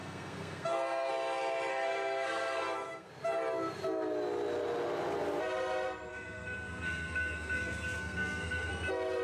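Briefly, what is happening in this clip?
EMD diesel locomotives passing with engines running and wheels rolling on the rails. After a cut, a locomotive's multi-chime air horn sounds several long blasts; in one its pitch drops as the locomotive goes by.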